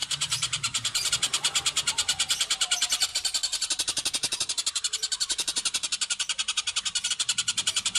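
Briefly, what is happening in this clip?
Oriental dollarbird (tengkek buto) giving its harsh, rapid chattering call as one long unbroken rattle of fast, evenly spaced notes.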